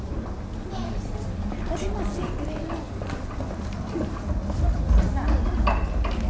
Nova Gorica, Slovenija, Bevkova Knjižnica - Knjižnični Ambient